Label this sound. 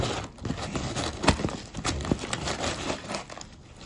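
paper bag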